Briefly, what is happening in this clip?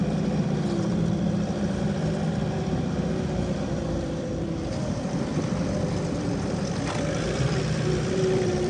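Bobcat T770 compact track loader's diesel engine running steadily under work, with a whine from the loader's hydraulics that slowly rises and falls in pitch as the arms lift and tip the bucket.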